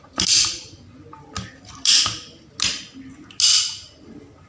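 Motorcycle ignition key switch being turned with its key, its detents snapping in four sharp clicks, the last three in quick succession, with a fainter click between the first two. The repaired lock is working properly.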